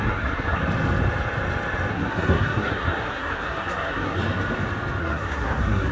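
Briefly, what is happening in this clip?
Model freight train rolling past on the layout track: a steady running rumble of the cars' wheels on the rails.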